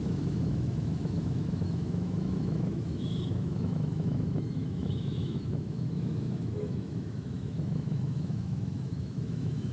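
Riding a two-wheeler through dense city traffic: a loud, steady rumble of engines and road noise. Two short high-pitched sounds come about three and a half and five and a half seconds in.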